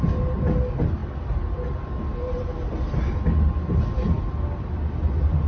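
Train running on rails, heard from inside the carriage: a steady low rumble with a faint constant high tone and a few brief squeaks.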